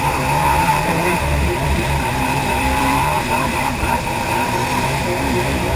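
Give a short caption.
Jet ski engine running at speed, its pitch wavering up and down with the throttle over a steady high whine, mixed with the rush of spray and wake water.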